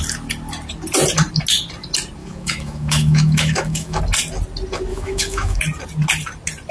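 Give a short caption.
Close-miked eating of fufu and afang soup: wet chewing with many sharp mouth clicks and lip smacks.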